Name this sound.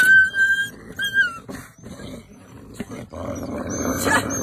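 wolf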